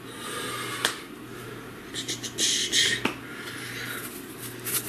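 Plastic spice bottles handled over a bowl: a few single sharp clicks of caps and bottles, and short quick rattles as seasoning is shaken out, over a low steady hum.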